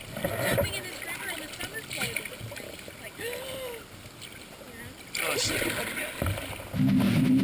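Raft paddles dipping and water moving on a river, with faint voices in the background. About six and a half seconds in, a much louder, closer sound of paddling and water begins.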